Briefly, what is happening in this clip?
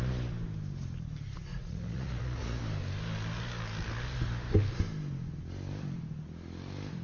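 Kawasaki KLX 140L pit bike's single-cylinder four-stroke engine, fitted with a new exhaust pipe, revving up and down as it is ridden through turns.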